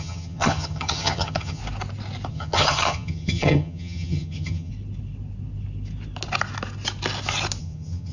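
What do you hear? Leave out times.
Cardboard box and clear plastic tray of an Arduino R4 WiFi board being handled and opened. Card and plastic rustle and slide, with several sharp clicks and taps.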